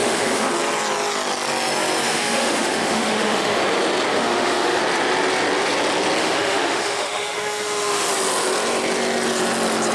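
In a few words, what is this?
race car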